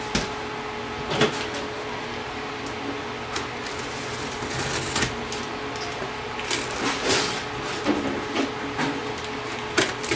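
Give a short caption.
Cardboard shipping box handled and opened by hand: irregular knocks and scrapes of the box on the table and rustling of flaps and packing tape.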